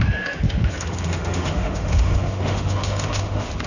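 Ducks on a lake, faint: a brief soft call near the start, then light scattered clicks over a low steady hum.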